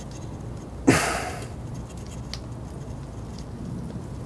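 Hands working a wooden Langstroth frame of brood comb on a workbench. There is one short scraping rustle about a second in and a few faint clicks later, over a steady background hum.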